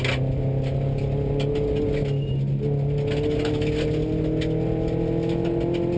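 Subaru rally car's flat-four engine under load, heard from inside the cabin, its pitch climbing slowly from about two and a half seconds in. Gravel and stones clatter against the underbody.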